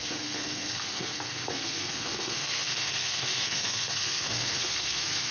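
Whitebait deep-frying in a pan of hot oil: a steady, dense sizzle with faint scattered crackles.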